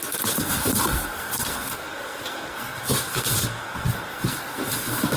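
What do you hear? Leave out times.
Handling noises: a string of irregular knocks and clicks from objects being moved.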